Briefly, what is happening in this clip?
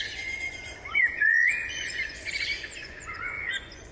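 Several birds chirping and singing at once: a busy chorus of short high calls and rising chirps.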